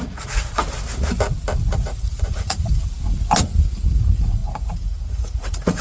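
Bare manual-transmission shift lever of a Tremec SROD three-speed overdrive gearbox being worked by hand while trying to find neutral: scattered metallic clicks and clunks from the shifter and linkage, the loudest a sharp click about three and a half seconds in, over a low rumble.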